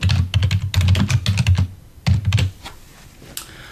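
Computer keyboard typing: a quick run of keystrokes for about two and a half seconds, then a single click near the end.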